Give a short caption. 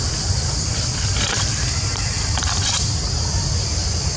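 Outdoor forest ambience: a steady, high chorus of insects over a low rumble, with a few scattered sharp clicks.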